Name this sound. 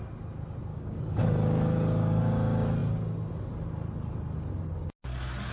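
car engine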